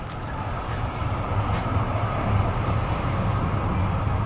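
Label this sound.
vehicle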